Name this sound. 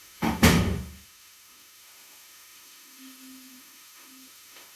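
gas stove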